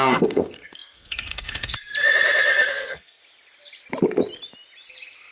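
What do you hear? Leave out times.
A cow mooing.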